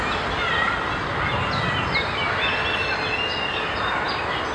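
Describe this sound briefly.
Birds chirping.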